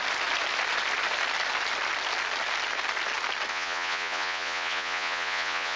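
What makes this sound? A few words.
audience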